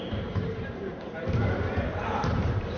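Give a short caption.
Basketball game in a gymnasium: a ball bouncing on the hardwood floor with many short knocks, with voices echoing in the large hall.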